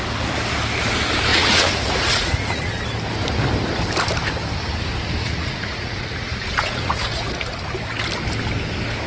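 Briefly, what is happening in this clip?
Small waves lapping and washing over a shallow sandy shore, a steady surf wash with a low rumble of wind on the microphone.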